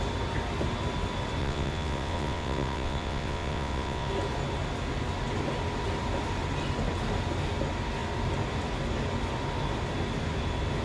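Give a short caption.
Semboku Rapid Railway 5000 series electric train, which has Hitachi GTO-VVVF drive, running between stations, heard from inside a passenger car. A steady rumble of wheels and running gear is joined by a faint whine that slowly falls in pitch.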